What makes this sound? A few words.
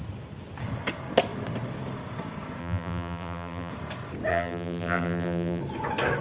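animal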